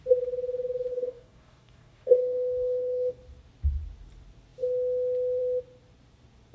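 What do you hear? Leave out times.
A hearing-test demonstration of amplitude-modulated pure tones, played in sets of three at one steady middle pitch.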